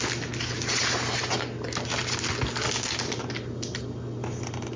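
Paper rustling as a picture book's page is turned and pressed open, busiest for the first three and a half seconds and then dying down to a few faint rustles.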